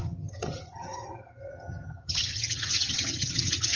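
Water poured onto a heap of dry sand-cement mix, starting suddenly a little over two seconds in as a loud, steady splashing hiss. Before it there are only faint, scattered sounds.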